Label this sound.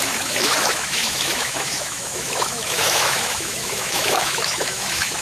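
waves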